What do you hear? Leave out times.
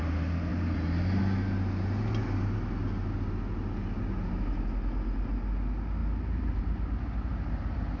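Heavy diesel engines of construction machinery running steadily.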